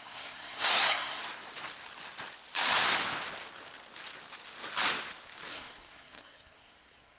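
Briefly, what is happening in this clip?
Blue polyethylene tarp being yanked off a shelter roof, crackling and rustling.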